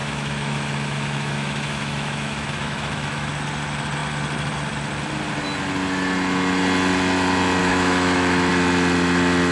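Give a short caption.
Rotax 503 two-stroke twin aircraft engine running steadily.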